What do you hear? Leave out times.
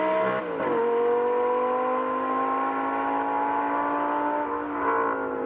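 Audi R8 engine and exhaust.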